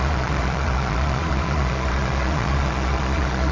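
Fishing boat's engine running steadily under load while it tows a shrimp trawl, with water churning at the stern.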